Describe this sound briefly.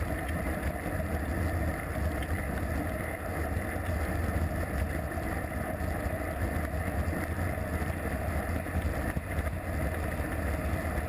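Wind buffeting a bicycle-mounted GoPro's microphone on a fast downhill ride: a loud, steady low rumble that runs on without a break.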